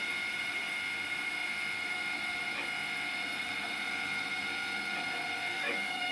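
Stepper motors of a homemade Raspberry Pi pen plotter driving the pen carriage in one long steady move, a constant high whine at a fixed pitch.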